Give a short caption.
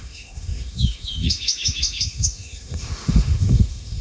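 Birds calling in the early-morning chorus: rapid, high repeated chirps and trills throughout, over irregular low rumbles on the microphone.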